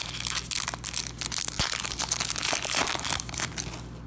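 A foil sticker-pack wrapper being torn open and crinkled by hand: a dense crackling with two sharper snaps, about two and three seconds in, dying away near the end.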